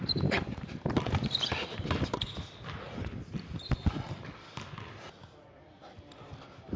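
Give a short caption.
Basketball dribbled and bouncing on a hardwood gym floor during one-on-one play, in irregular sharp bounces.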